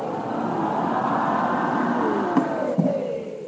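Many voices singing together in long held notes that slide downward, dying away near the end of the phrase. Two short knocks sound shortly before it fades.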